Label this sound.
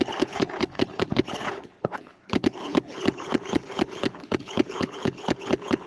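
paintball marker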